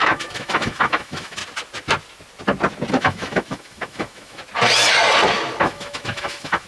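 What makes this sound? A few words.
miter saw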